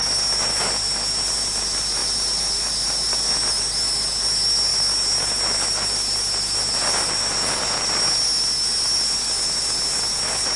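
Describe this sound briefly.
Dry-cleaner's spotting table running: a steady hiss with a constant high whistle from its steam gun and vacuum as the gun is worked over a stain ring on the fabric. A few softer swells of hiss come and go.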